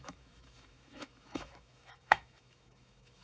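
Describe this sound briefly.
A clear plastic box with snap latches being set down and opened: a few soft plastic taps and clicks.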